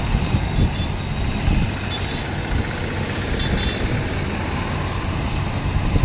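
Wind rumbling on the microphone outdoors, a steady low rumble that gusts louder near the end.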